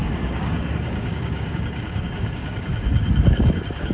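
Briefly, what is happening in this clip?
City street ambience at a pedestrian crossing.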